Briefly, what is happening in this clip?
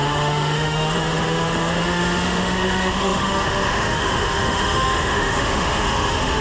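A 125cc single-cylinder two-stroke TaG kart engine running at racing speed, heard on board.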